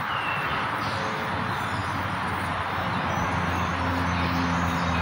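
Open-air background with a few faint bird chirps. A low, steady motor hum comes in about halfway through and grows louder.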